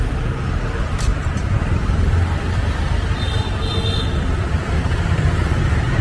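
Close street traffic: motorbikes and auto-rickshaws (tuk-tuks) running past, a steady low rumble of small engines and tyres on the road. A short high-pitched tone sounds around the middle.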